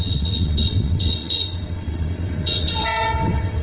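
Diesel locomotive approaching with a steady low engine rumble. A string of short high-pitched beeps sounds during the first two seconds, then the locomotive gives one short horn blast about three seconds in.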